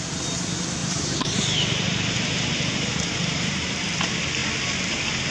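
Steady outdoor background hiss over a faint low hum, with one sharp click about a second in.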